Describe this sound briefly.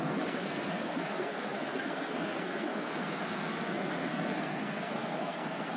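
Small, shallow, rocky creek running steadily over a riffle of stones: an even rush of water.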